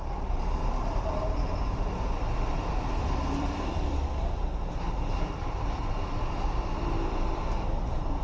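Diesel engine and road noise of a Mercedes-Benz city bus (Caio Apache Vip 2 body) heard from the driver's seat as it drives, a steady low rumble.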